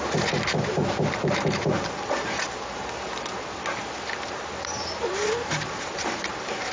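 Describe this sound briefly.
Mother cat licking and grooming her three-week-old kitten.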